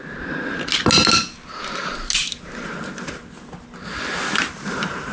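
Small hard plastic parts and hand tools being handled while a furnace condensate trap is fitted. A quick cluster of clicks and clacks comes about a second in, then a single sharp click a little after two seconds and another near five seconds, with a soft hiss between.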